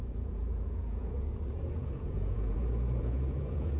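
A Scania CN230UD double-decker bus's diesel engine heard from inside the bus, a low drone that steps up sharply in loudness about two seconds in and stays there. This is a full-throttle kickdown, the bus accelerating hard in a low gear on its ZF Ecolife six-speed automatic.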